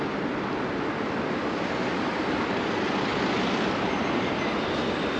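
Steady road traffic noise from the adjacent street, a van passing close by.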